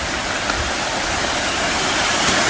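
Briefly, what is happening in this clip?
Mountain valley stream splashing down small stone cascades, a steady rush of water that grows gradually louder as it comes closer.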